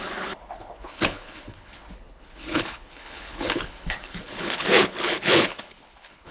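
Cork insulation board rubbing and scraping against the wooden framing as a small piece is worked into a gap: a string of short, rough scraping strokes with pauses between them, the loudest a little past the middle.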